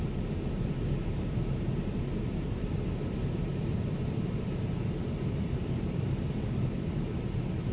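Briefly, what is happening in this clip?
Boeing 787 Dreamliner cabin noise in cruise flight: the steady, deep rush of engines and airflow heard inside the passenger cabin, even throughout.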